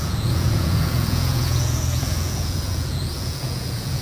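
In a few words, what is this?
toy drone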